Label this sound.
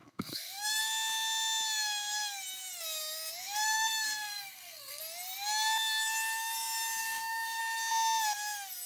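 rotary tool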